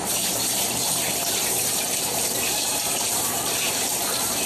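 Kitchen tap running steadily into the sink, starting just after the sound opens.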